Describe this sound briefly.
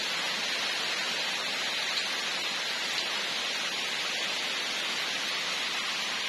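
Steady rain falling, an even, unbroken hiss that holds the same level throughout.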